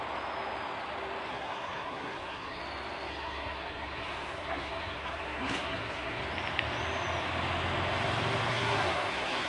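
JR Kyushu KiHa 185 series diesel railcar pulling slowly into a station, its diesel engine and wheels making a steady rumble. The rumble grows gradually louder as it approaches, with a deeper engine hum coming in about halfway through.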